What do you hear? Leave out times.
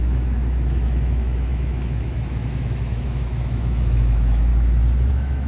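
Caterpillar 140M motor grader's diesel engine running with a steady low rumble that swells and eases a few times.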